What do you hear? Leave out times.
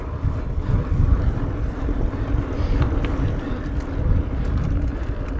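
Mountain bike riding fast down a dirt trail: the tyres rumble over the ground and the bike rattles and knocks over bumps, with wind buffeting the microphone.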